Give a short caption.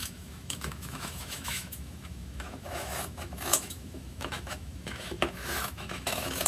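Chalk Couture stencil transfer sheets being handled: scattered short rustles, scrapes and clicks.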